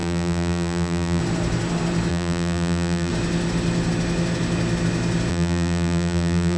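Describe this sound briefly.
Heavy vehicle engine idling with a steady hum.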